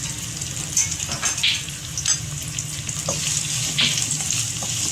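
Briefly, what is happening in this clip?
Sliced onions frying in oil in a nonstick kadai, freshly added and starting to soften: a steady sizzle with scattered sharp crackles and pops.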